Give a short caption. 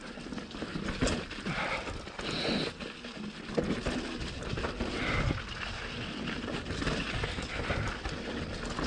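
Mountain bike riding fast down a rough dirt trail: tyres rolling over mud, stones and roots, with the frame and parts rattling and knocking. Wind rushes over the camera's microphone.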